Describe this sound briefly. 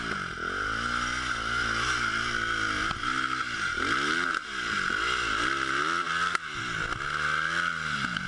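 Four-stroke enduro motorcycle engines, one idling steadily while another is revved in repeated short throttle blips, each rising and falling in pitch.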